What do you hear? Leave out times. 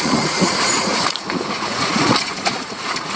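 Riding noise from a vehicle rolling down a rough concrete lane: wind buffeting and hiss, with a low irregular rumble and a few sharp rattles of the front rack.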